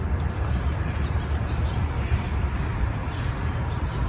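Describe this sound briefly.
Steady low rumbling outdoor background noise with no distinct duck or duckling calls.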